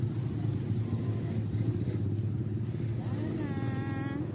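Motorcycle engine running steadily at close range, a low continuous rumble. Near the end a person's voice calls out briefly.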